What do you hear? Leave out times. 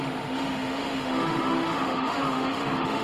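Bowflex M7 Max Trainer worked hard at a steady pace: a constant whir from its air-resistance fan.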